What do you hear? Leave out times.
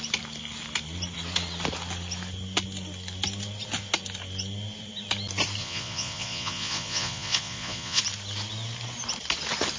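Scattered snaps, cracks and rustles of cassava plants being pulled and cut by hand.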